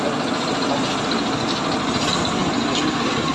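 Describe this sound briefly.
Steady street traffic noise with idling engines, and a few faint light clicks.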